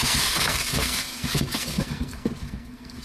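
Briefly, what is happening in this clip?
Plastic packaging crinkling as it is pulled off new kitchen utensils.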